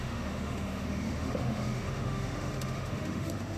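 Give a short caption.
A JCB 535-140 telehandler's diesel engine running steadily as the machine drives, its pitch rising and falling a little with the throttle.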